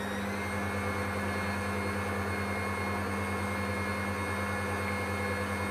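Smeg stand mixer's motor running steadily at about half speed, its wire whisk beating egg whites in a stainless steel bowl at the start of making meringue. The whine rises slightly in the first half second as the motor comes up to speed, then holds steady.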